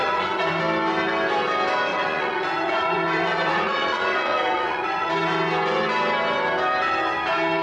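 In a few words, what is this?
church bell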